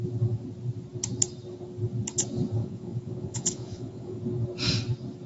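Four pairs of faint, sharp clicks, spaced about a second apart, over a low steady hum. A short soft rustle comes near the end.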